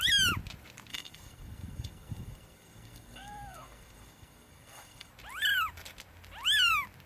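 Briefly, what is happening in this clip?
Kittens about five to six days old mewing.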